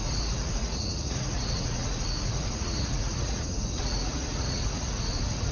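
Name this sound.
insects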